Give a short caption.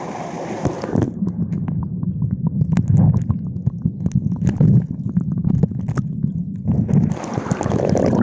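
Muffled underwater gurgling and sloshing of stream water, heard through a phone's microphone sealed in a waterproof pouch, with scattered clicks and knocks and two stretches of louder hiss.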